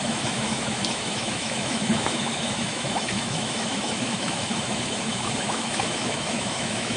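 Shallow water running steadily in a small stream, with one brief knock a little over one and a half seconds in.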